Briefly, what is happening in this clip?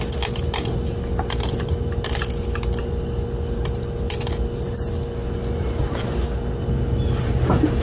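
Small crushed opal chips ticking and clicking as they are sprinkled and pressed by fingertip into a ring blank's inlay channel, with loose chips dropping into a plastic tray.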